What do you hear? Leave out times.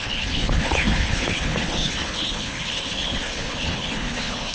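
Outdoor ambience of many small birds chirping, with short calls scattered all through, over a low steady rumble.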